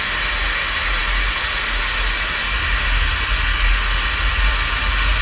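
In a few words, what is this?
hair dryer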